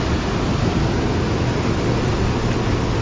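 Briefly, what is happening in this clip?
Steady rush of white water pouring over a river weir and through the rapids below it.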